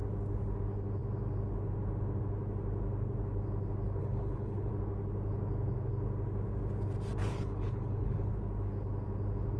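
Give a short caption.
Steady low hum throughout.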